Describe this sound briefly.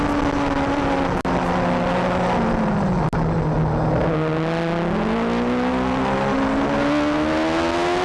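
Honda CBR400RR Tri-Arm's inline-four engine running hard on track, heard from the bike itself.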